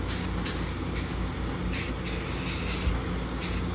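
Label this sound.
spray paint can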